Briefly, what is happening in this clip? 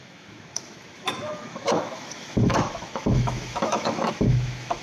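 Keys jangling, with a run of metallic clicks and knocks as a door is locked with a padlock, over the steady hiss of rain.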